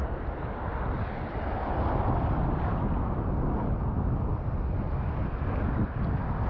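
Wind buffeting the microphone, a steady low rumble, over waves washing and breaking in shallow sea water.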